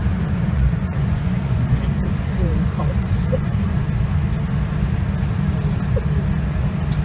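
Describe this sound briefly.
Steady low rumble inside the cabin of a Boeing 787-9 airliner, with faint murmur of other passengers' voices.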